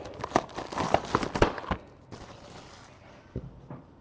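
Trading-card packaging being torn open and crinkled: a quick run of crackles for about two seconds, then a softer rustle and a single click.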